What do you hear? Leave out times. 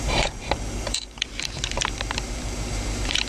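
Computer keyboard keys tapped in short, irregular runs of clicks, over a low steady hum.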